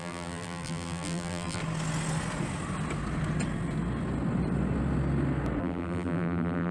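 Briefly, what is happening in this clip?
Car being driven, heard from inside the cabin through a windscreen-mounted camera: steady engine and road noise, with a few short knocks or rattles scattered through it.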